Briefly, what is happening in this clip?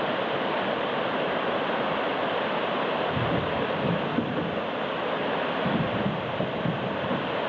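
River rapids rushing steadily over a shallow cobble riffle, with a few dull low thumps now and then.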